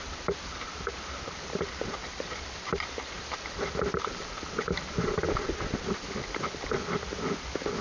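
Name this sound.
horse hooves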